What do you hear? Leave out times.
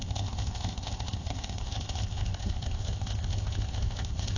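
1981 Chevrolet C10 pickup's engine idling steadily, with a deep exhaust rumble that the owner credits to its cam.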